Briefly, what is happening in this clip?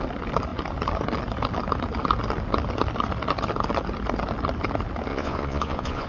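Steady rain falling: an even hiss made up of many small, close drop ticks.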